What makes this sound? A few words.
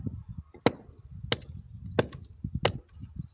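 tool on wood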